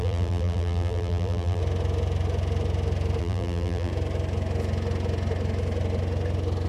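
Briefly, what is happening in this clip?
Narrowboat's diesel engine running steadily at low revs as the boat cruises slowly: a deep, even hum with a steady higher tone above it.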